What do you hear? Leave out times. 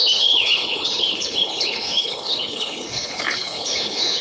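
A songbird singing in the tree canopy.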